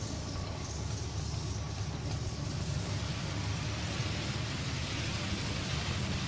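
Modified 4x4 pulling truck's engine idling steadily, over the noise of the arena.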